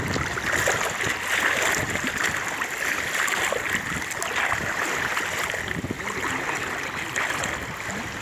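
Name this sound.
wading water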